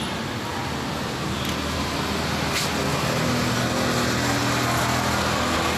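A motor vehicle's engine running close by over general street noise, its low hum coming in and growing slightly louder from about halfway through.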